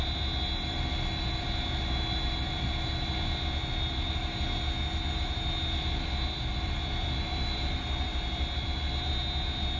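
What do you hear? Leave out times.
Sikorsky S-58T helicopter's Pratt & Whitney PT6T Twin-Pac turboshaft engines running steadily on the ground, heard from inside the cockpit. A constant high turbine whine sits over a heavy low drone, with no change in pitch or level.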